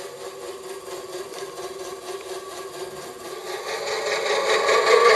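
Small electric motor of a Lionel 44 toy speedboat running steadily with a whine of several held tones, getting louder about four seconds in.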